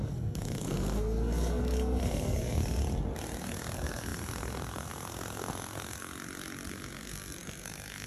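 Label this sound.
engine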